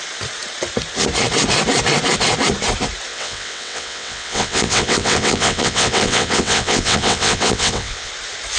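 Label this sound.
wood rasping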